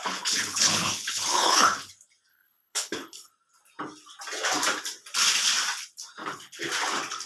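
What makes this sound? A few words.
water splashing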